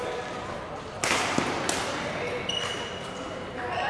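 Badminton rally in a large sports hall: rackets striking the shuttlecock, the loudest a sharp smack a little over a second in that rings briefly in the hall, with background voices from the courts.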